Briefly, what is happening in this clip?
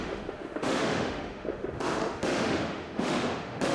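Magnum WCKD SIX 'KA'A' consumer firework cake (20 shots from 25 mm tubes) going off.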